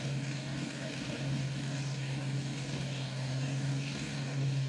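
Mazzanti Evantra's 7-litre V8 idling at a steady low pitch.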